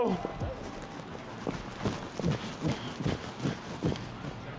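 A man's loud shout ends in the first half-second. Then comes quiet outdoor background with about half a dozen scattered sharp knocks and taps, and a man's voice begins again near the end.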